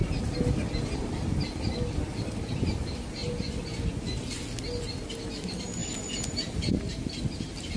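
Small birds chirping over and over, short high notes several times a second, over a steady low rustle, with one sharp knock about seven seconds in.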